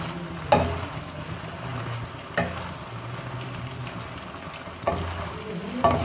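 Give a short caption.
Wooden spatula stirring macaroni and vegetables in a stainless steel pan.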